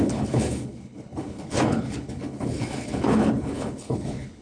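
A handmade sheet-metal hood-scoop panel being slid and worked into place on a car's steel hood: several separate scraping, rubbing sounds of metal on metal.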